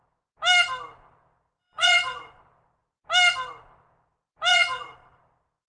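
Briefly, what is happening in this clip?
Peacock calling.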